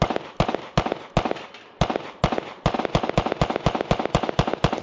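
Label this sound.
pistol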